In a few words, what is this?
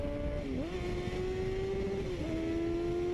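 motorcycle engine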